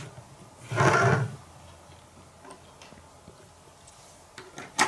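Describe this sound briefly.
Plastic K'nex model pushed across a wooden tabletop.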